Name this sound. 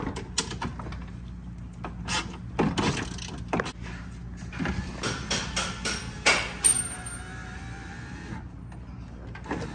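power window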